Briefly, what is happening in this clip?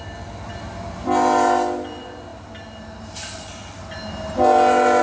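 CSX diesel locomotive's multi-tone air horn sounding for a grade crossing.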